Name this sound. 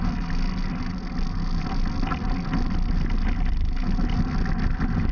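bicycle riding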